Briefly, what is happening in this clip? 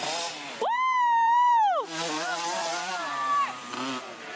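Small youth dirt bike engine revving up and down as it rides along a dirt trail.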